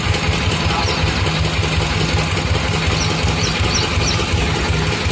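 An engine idling steadily, with a rapid, even low pulsing beat.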